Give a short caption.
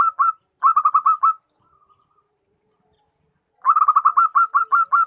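Zebra dove (perkutut) cooing, presented as a female calling for a male.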